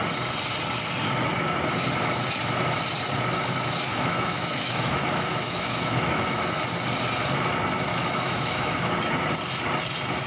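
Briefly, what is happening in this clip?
Wood lathe running with a steady hum while a hand chisel cuts into a spinning wooden spindle.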